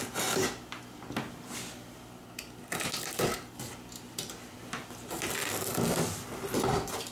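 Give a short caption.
A cardboard shipping carton being opened: a utility knife cutting through the cardboard, flaps being pulled back and packing paper handled, with scattered knocks and scrapes.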